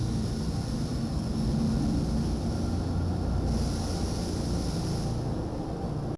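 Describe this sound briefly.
A SEPTA light-rail trolley standing in an underground station with its equipment running, a dense steady rumble.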